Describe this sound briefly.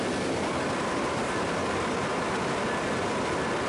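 Siemens SC-44 Charger diesel locomotive's Cummins QSK95 engine and cooling fans running loud at close range, building gradually.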